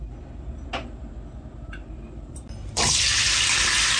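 Chopped onions start sizzling suddenly in hot oil in a nonstick wok about three seconds in, after a quiet stretch with a few faint clicks. The sizzle is a loud, even hiss.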